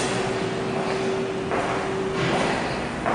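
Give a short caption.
A steady mechanical hum over a noisy background, with a few brief faint knocks and rustles.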